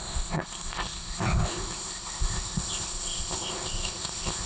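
Digging by hand in soil with a small knife: faint scraping, with a couple of sharp clicks about half a second and a second in, over a steady high-pitched whine.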